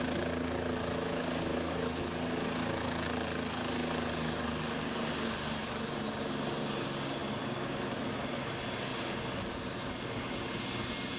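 Bell 407GX helicopter, with its Rolls-Royce 250 turboshaft engine and four-bladed main rotor, hovering just above the pad while landing: a steady low rotor throb under a rush of rotor wash. The throb eases about halfway through, leaving the rush and a thin high turbine whine.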